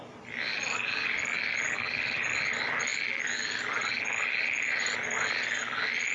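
Chorus of frogs croaking, with high chirps repeating a few times a second: a swamp ambience.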